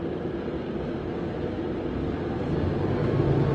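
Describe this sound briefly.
Interior ride noise of a Mercedes-Benz O530GL CapaCity L articulated bus in motion: a steady drone of engine and running gear.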